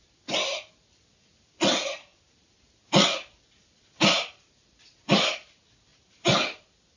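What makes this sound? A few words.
dog cough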